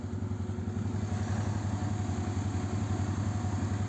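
Quad bike (ATV) engine idling steadily, with an even low pulsing beat.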